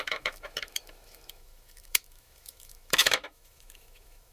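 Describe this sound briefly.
Small clicks, taps and scrapes of nail art tools and bottles being handled close to the microphone.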